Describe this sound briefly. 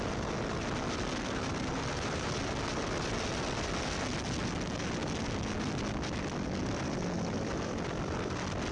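Honda CRF250 Rally's single-cylinder four-stroke engine running under way, its revs rising and falling, with wind buffeting the bike-mounted microphone.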